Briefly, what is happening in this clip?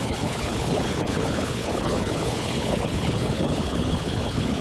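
Moving-traffic noise heard from a vehicle riding in city traffic: steady engine and road rumble with wind buffeting the microphone.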